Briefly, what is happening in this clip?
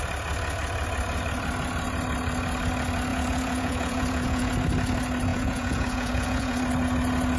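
1994 Massey Ferguson 399 tractor's six-cylinder Perkins diesel engine idling steadily.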